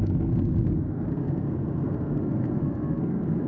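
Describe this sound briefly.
Steady cabin noise of a Boeing 737-8 MAX in flight, heard from inside the economy cabin: a deep, even rumble of its CFM LEAP-1B turbofans mixed with airflow.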